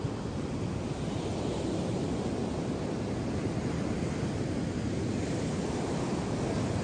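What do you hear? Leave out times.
Low Indian Ocean waves breaking and washing over a sandy shore.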